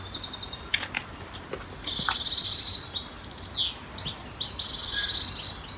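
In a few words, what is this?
bird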